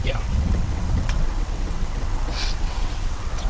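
Low, steady rumble of a pickup truck creeping forward at walking pace while towing an Airstream travel trailer through a turn, heard from the truck's exterior with some wind on the microphone.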